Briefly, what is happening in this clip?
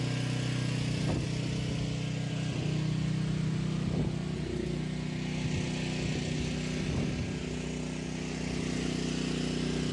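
A small engine running steadily at one constant speed, with a few brief knocks over it.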